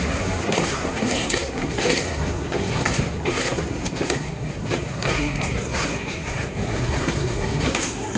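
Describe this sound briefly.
Stainless-steel passenger railcars rolling past close by. The wheels clack over the rail joints.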